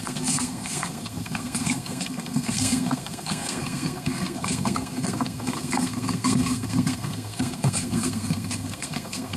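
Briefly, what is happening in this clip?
Irregular light clicks, taps and rustles of hands handling and repositioning a taped matte board to straighten it, over a low steady hum.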